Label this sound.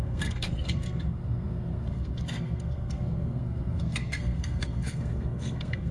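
hex key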